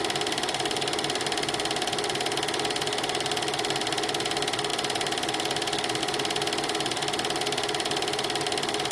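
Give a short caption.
Film projector running: a steady, rapid mechanical clatter of the film-advance mechanism with a constant hum.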